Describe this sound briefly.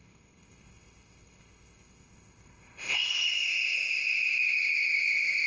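Siren pencil firework, a handheld whistling spark stick.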